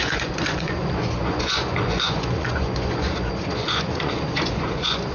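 Irregular light clicks and taps, about two a second, from a PVC-pipe parrot perch stand being handled and wiped.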